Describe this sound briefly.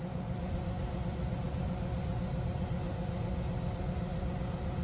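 Steady running of heavy farm machinery: a Fendt 1050 tractor powering a grain cart whose auger is unloading corn into a semi trailer, with a John Deere combine's engine running alongside, an even engine hum throughout.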